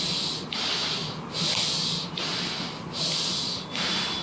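A person breathing audibly through the nose in an even rhythm, about four breaths, each under a second long, while holding a yoga pose, with a couple of faint clicks.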